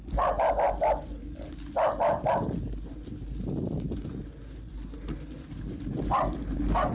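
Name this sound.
animal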